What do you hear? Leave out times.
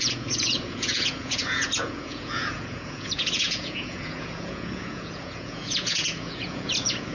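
A flock of house sparrows chirping: many short, sharp chirps in an irregular, overlapping stream.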